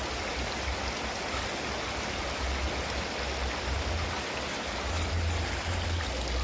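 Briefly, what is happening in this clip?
Steady hiss of background noise with an uneven low rumble, under faint rustling of cotton yarn being worked with a crochet hook.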